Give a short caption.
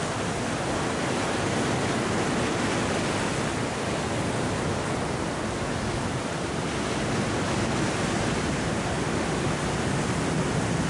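Ocean surf washing in over a rocky sand beach.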